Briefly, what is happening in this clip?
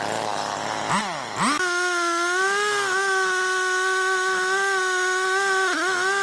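Two-stroke Husqvarna chainsaw running at high revs with a steady, high-pitched whine.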